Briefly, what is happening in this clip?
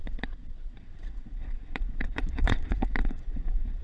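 Rapid, irregular knocks and rattles of a dog-mounted camera jolting as the dog runs and turns, with its footfalls, over a steady low rumble on the microphone.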